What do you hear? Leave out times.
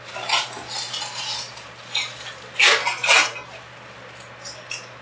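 Trading cards being handled and flicked through: irregular sharp clicks and snaps as cards are slapped down and stacked, with short stretches of rustling.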